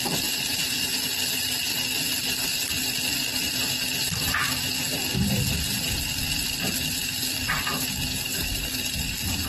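Pop It fidget spinner spinning on in the hand, a quiet steady whir with no stops. A soft low thump about five and a half seconds in, and a couple of faint clicks.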